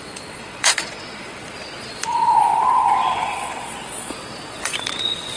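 Rainforest ambience with a few sharp clicks, a low noisy sound lasting about a second and a half from a little over one and a half seconds in, and a thin high whistle near the end.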